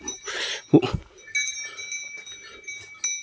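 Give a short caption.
Livestock calling.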